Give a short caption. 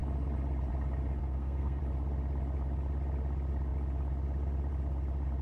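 Cold start of a 2012 Chevrolet Camaro's 6.2-litre V8, heard at the exhaust from under the car.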